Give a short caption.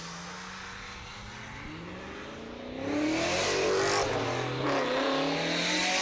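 Car engine revving hard as the car accelerates past through the gears.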